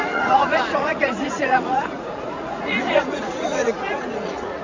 Centre, Ottignies-Louvain-la-Neuve, Belgique - A film called tomorrow
The 750 students of St-Jean Baptist college in Wavre went to see a film called "tomorrow", for a sustainable development. On the main place of this city, they make an "holaa" dedicate to the planet.
Ottignies-Louvain-la-Neuve, Belgium